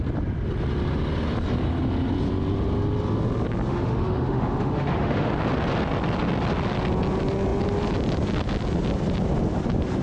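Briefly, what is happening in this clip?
Kawasaki Ninja ZX-10R's inline-four engine running at road speed under heavy wind buffeting on the microphone.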